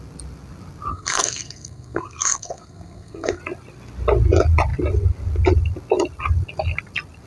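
A person chewing and biting battered fried tempeh close to the microphone: a run of short crunches and wet mouth clicks, the loudest crunch about a second in.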